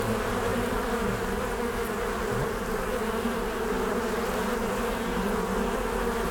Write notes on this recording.
late summer afternoon, busy bee hive at graveyard Friedhof Columbiadamm, Berlin, Some bees are investigating the wind screen closely. (Sony PCM D50, Primo EM172)